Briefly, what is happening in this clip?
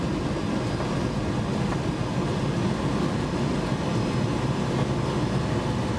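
Cab of a ČD Cargo class 340 electric locomotive running along the track: a steady hum and rumble of wheel and rail noise with several held tones and a few faint clicks.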